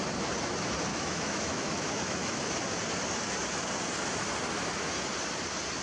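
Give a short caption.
Surf washing onto a sandy beach.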